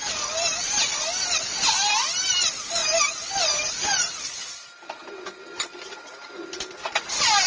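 Handheld angle grinder working on welded steel, its whine dipping and rising over and over as it is pressed on and eased off the metal. About four and a half seconds in it drops back to a lower steady hum for a couple of seconds, then the swooping grind starts again near the end.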